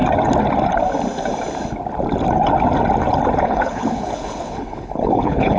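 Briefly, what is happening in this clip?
Scuba diver breathing through a regulator underwater.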